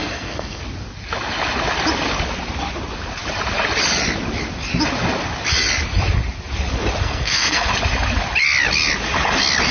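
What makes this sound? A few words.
gull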